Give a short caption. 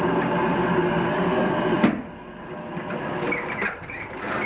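Steady hum of pottery-workshop machinery, recorded on an old tape.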